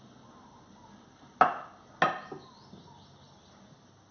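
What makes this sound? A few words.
knife chopping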